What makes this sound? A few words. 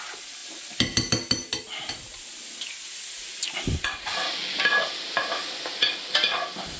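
frying pan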